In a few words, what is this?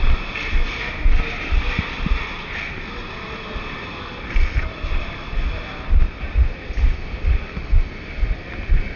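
footsteps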